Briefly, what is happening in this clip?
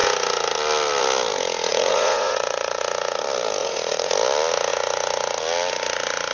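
Gas-powered ice auger's small engine running hard while it bores through lake ice, its pitch swelling and dipping again and again.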